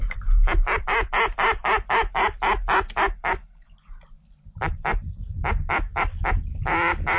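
A mallard duck call (манок) blown in a fast run of about a dozen quacks, roughly four a second, then after a short pause a few more quacks, the loudest near the end. It is a hen-mallard calling sequence meant to turn passing ducks toward the decoys.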